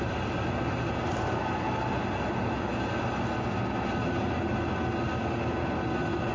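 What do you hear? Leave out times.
Steady mechanical hum made up of several constant tones.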